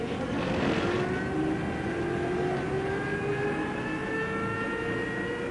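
A vehicle's motor accelerating, its pitch rising slowly and steadily as it gathers speed.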